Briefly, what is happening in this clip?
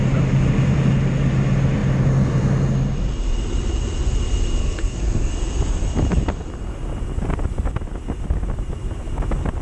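Small high-wing propeller plane's engine and propeller, a loud steady drone heard from inside the cabin.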